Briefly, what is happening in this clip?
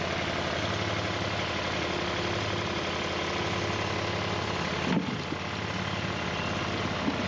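Engine of a compact tracked loader (Toro Dingo mini skid steer) running steadily while it carries and pushes logs.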